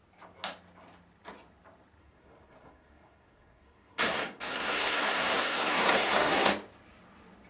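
A 500 V AC supply from microwave oven transformers arcing across an alarm clock's circuit board. Two sharp snaps come about a second apart. A few seconds later a loud electrical buzz with a steady hum sets in, lasts about two and a half seconds, and cuts off suddenly.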